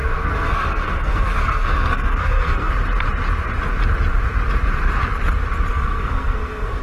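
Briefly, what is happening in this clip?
Wind rumbling on the microphone of a Honda Silverwing 600 maxi-scooter riding at road speed, with the scooter's parallel-twin engine note running underneath.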